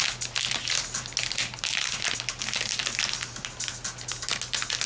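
Foil-lined wrapper of a MadeGood crispy square crinkling as it is squeezed to push the bar out: a long run of irregular, quick crackles.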